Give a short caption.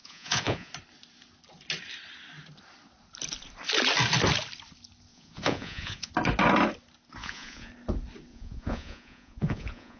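Knocks and thuds of fishing gear and hands against a fibreglass boat, with bursts of water splashing as a dogfish is unhooked and dropped back into the sea.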